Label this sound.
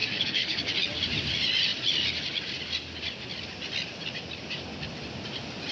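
gulls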